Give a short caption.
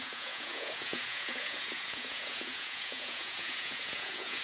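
Potato chunks sizzling in hot oil in a kadai, with a steady hiss and the scrape and knock of a spatula stirring them.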